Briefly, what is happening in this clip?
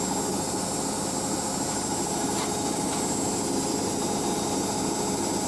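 Front-loading washing machine on a fast spin cycle: a steady motor and drum hum with a constant high whine.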